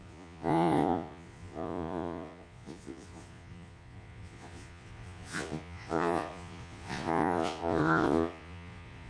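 A dog play-growling in four drawn-out bursts during a standoff over a stuffed toy, with one short, loud bark a little past the middle.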